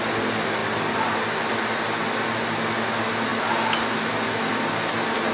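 Steady noisy hum of an industrial induction annealing machine running while it heats steel steering parts, with a few light ticks near the end.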